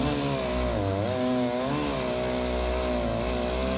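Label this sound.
chainsaw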